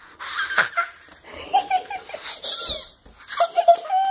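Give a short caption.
Young children laughing and squealing with excitement in short bursts.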